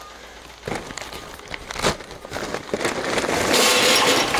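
Lump charcoal being poured from a bag into a cast-aluminum PK grill, the lumps clattering and rattling into the firebox. A few separate knocks come first, and the pour starts about three and a half seconds in, growing loudest near the end.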